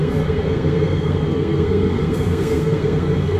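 Steady low rumble with a faint hum, unchanging throughout: room background noise.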